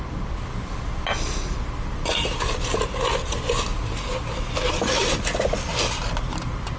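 Handling a wooden recipe box: the lid comes off and is set down with a sharp knock about a second in. A few lighter knocks and scraping follow as a hand moves about inside the box.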